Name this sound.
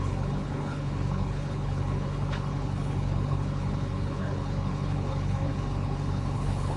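backhoe engine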